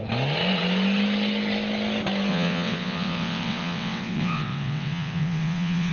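Ford Thunderbird Turbo Coupe's turbocharged 2.3-litre four-cylinder revving up and held at high revs as the car launches with its rear tyres spinning and squealing. The engine pitch drops to a lower steady note about four seconds in, at a gear change.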